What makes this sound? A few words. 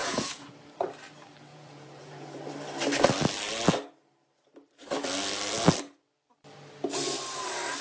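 cordless drill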